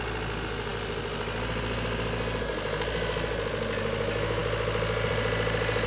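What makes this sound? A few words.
wheel loader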